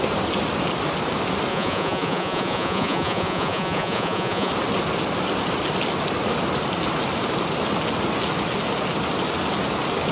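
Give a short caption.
Recorded rain falling steadily: a dense, even hiss of rain with scattered drop ticks.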